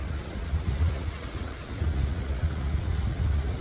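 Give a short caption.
Sea waves washing in among the rocks of the shore, with wind rumbling unevenly on the microphone.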